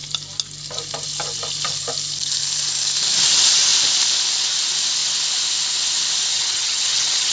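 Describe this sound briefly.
Hot oil crackling and popping in a frying pan.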